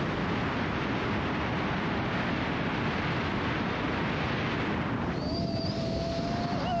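Strong wind blowing across the microphone, a steady rushing noise. About five seconds in, a wavering whistle-like tone rises above it and wobbles up and down toward the end.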